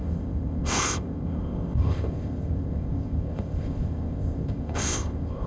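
Two short breathy puffs of someone smoking a blunt, about four seconds apart, over a car's steady low hum inside the cabin. A brief soft thump comes a little after one and a half seconds in.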